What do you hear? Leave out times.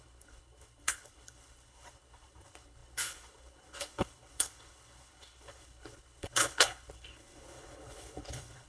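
Kitchenware clinking and knocking as a ceramic plate is lifted off a stainless steel mesh strainer and a metal spoon works in the strained yogurt.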